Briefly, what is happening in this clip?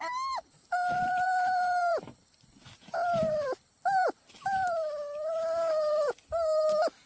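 Puppy whining and crying.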